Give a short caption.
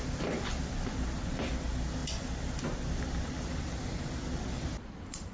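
Metal tongs tapping against a saucepan now and then as meat is turned in boiling water, over the steady low hiss of a lit gas burner.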